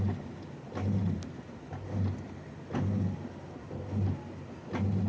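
Top-load automatic washing machine's motor running in short pulses about once a second, each starting with a click and followed by a low hum, as the machine works through its cycle.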